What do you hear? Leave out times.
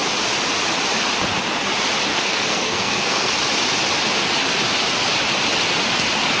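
Thác Hiêu waterfall: water rushing steadily over shallow, stepped rock cascades, a loud, even hiss.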